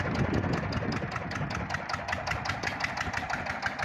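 Small four-wheel tractor's engine running steadily, with a fast, even chugging pulse.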